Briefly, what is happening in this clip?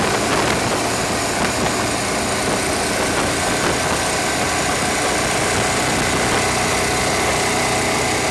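Motorcycle with sidecar under way at a steady cruise, its engine running evenly under heavy wind and road noise.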